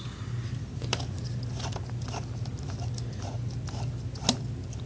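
A small Phillips screwdriver turning out tiny screws in a Lenovo G710 laptop's hinge area: faint scattered clicks and scrapes, with a sharper click about a second in and the loudest about four and a half seconds in. A steady low hum runs underneath.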